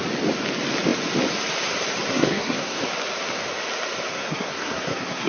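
Shallow surf washing up over sand and pebbles at the water's edge, a steady rushing hiss. It cuts off suddenly near the end.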